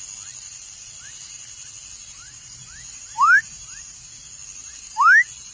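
Young frog calling: two short, loud whistled calls that rise in pitch, about two seconds apart, over many fainter, shorter rising chirps.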